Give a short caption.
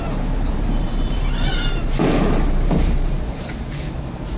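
Feral cat meowing, about five short meows each rising and falling in pitch, calling to be fed.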